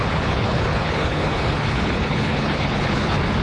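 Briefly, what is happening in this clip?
Formula Vee's air-cooled 1200cc Volkswagen flat-four running hard at racing speed, heard onboard under a heavy, steady rush of wind and road noise.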